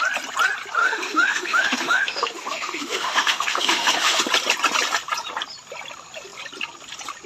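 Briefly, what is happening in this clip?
Water sloshing and splashing in a plastic gold pan as it is swirled and dipped in a shallow stream to wash away sediment during gold panning. There are several louder rushes of water along the way.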